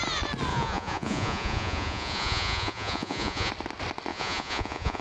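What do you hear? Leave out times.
Fireworks display: aerial shells going off one after another, with many quick bangs and crackles close together.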